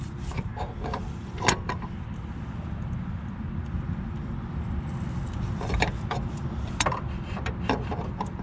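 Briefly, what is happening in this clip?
Scattered metal clicks and clinks of an adjustable wrench being fitted and turned on a turbo oil-return line fitting in the oil pan, over a steady low rumble.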